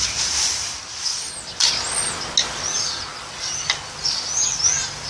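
Small birds chirping faintly in the background, with sharp clicks about one and a half and two and a half seconds in.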